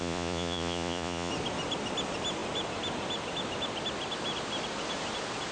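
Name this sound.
ocean surf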